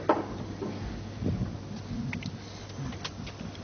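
Hushed snooker arena between shots: quiet room tone with a steady low hum, faint small movements, and one short knock about a third of a second in.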